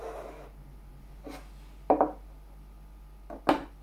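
Small wooden watch boxes handled on a wooden tabletop: a soft rub, then a double wooden knock about two seconds in, and a sharp click near the end.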